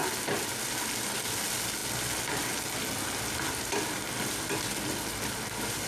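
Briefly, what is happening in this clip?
Chopped onions, tomatoes and garlic sizzling in oil in a nonstick frying pan, stirred with a spatula that scrapes and taps against the pan several times at irregular intervals. This is the sautéing of the onion-tomato base.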